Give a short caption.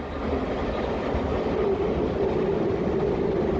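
A train passing close by.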